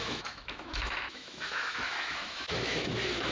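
A large cardboard bike box being handled indoors: knocks and a door closing, then the box scraping and bumping as it is pushed across a wooden floor near the end.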